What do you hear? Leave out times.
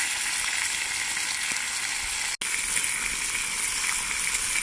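Eggs frying in a hot square pan: a steady sizzle with scattered sharp pops and crackles, broken by a few sudden cuts.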